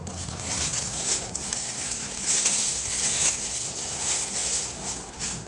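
Thin clear plastic bag crinkling and rustling as hands gather and spread it open on the counter, uneven and strongest around the middle.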